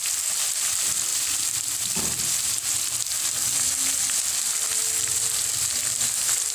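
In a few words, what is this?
frying chicken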